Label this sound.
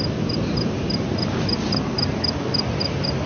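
cricket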